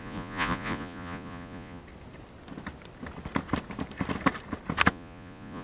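Mountain bike rolling over loose gravel: stones crunching and clicking under the tyres and the bike rattling, in scattered clusters of short knocks, the sharpest about four and a half seconds in.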